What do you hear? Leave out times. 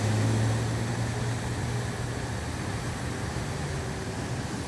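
Box trucks and other vehicles passing in street traffic, with engines running and tyre noise.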